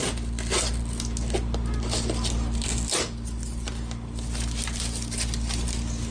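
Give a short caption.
Blue masking tape being peeled off a foam seaplane float in short, irregular rips and crackles. Some of the tape is stuck to dried urethane glue.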